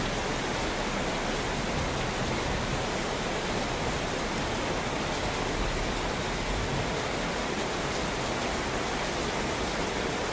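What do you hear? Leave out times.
Heavy rain pouring down steadily, a dense, even hiss of rain on the pavement and roofs.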